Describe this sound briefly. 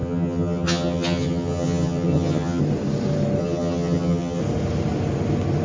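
ThyssenKrupp traction elevator travelling down, heard inside the cab: a steady hum of the moving car.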